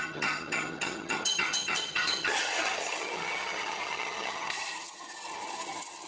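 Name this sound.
arc welder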